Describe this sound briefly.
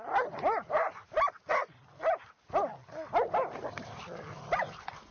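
Several hunting dogs barking, yelping and whining in a rapid, overlapping string of short calls as they crowd around caught quarry.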